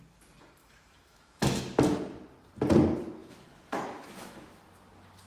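Wooden window sash with its glass laid down flat on a wooden floor: several separate knocks and thuds, the loudest about two and a half seconds in.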